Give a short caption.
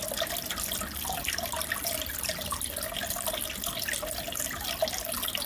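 Aquarium water bubbling and trickling steadily, with fine crackle.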